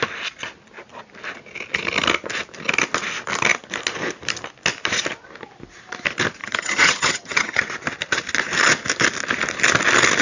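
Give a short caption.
A homemade paper bag being torn open and rummaged through by hand: paper crinkling, rustling and tearing in irregular bursts with short pauses.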